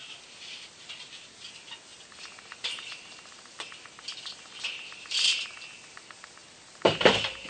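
Bare steel seat frame with zigzag sprung wire being handled: light metallic rattles, scrapes and squeaks from the springs and frame, then a few loud knocks near the end as the frame is lowered against the table.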